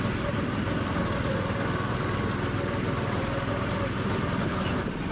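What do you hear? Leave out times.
Go-kart's small engine running steadily at an even pitch, heard from the driver's seat.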